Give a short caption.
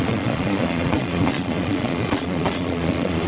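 Twilight Express sleeper coaches rolling past as the train pulls out, wheels clicking over the rail joints in a steady clickety-clack.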